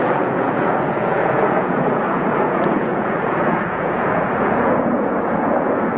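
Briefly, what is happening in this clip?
Loud, steady jet engine noise from Blue Angels F/A-18 Hornets flying overhead in formation.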